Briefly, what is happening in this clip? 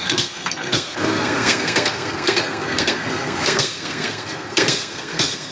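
Flywheel-driven mechanical punch press perforating a steel sheet.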